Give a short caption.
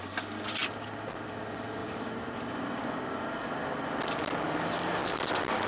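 Mercedes-Benz car accelerating, heard from inside the cabin.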